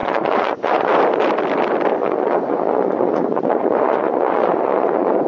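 Wind buffeting the camera's microphone: a steady rough rushing noise with small crackles and knocks running through it, briefly dropping out about half a second in.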